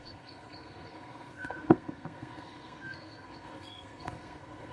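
Birds calling in native bush: scattered short chirps and whistles at several pitches over a steady background hiss, with a single sharp click about two seconds in.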